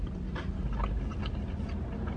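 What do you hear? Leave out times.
A person chewing a mouthful of burger: faint, irregular mouth clicks and smacks over a low steady rumble inside a car cabin.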